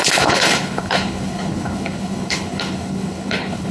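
Light clicks and scrapes of a small measuring spoon against a drinking glass as sea salt is measured in: a quick cluster in the first half-second, then a few single taps.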